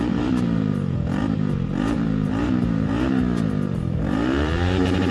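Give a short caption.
Motorcycle engine revved while standing still: a run of quick throttle blips, each rising and dropping back.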